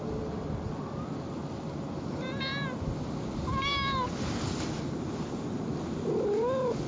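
Domestic cat meowing four times, short arching meows a second or two apart.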